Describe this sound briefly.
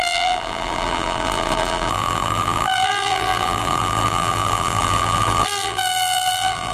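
A quick run of French train horns, with roughly a dozen short blasts cut together one after another.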